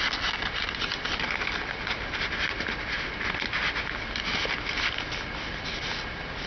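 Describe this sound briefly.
Rustling and crinkling of stiff paper as a handmade paper journal's pages and a tucked-in card are handled and turned.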